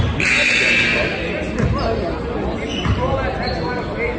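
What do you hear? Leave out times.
Basketball bouncing on a hardwood gym floor during play, with indistinct voices echoing in the large gym.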